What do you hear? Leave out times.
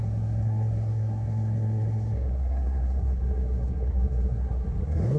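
Turbocharged 1986 Ford Mustang 5.0 (302 V8) heard from inside the cabin. It runs steadily.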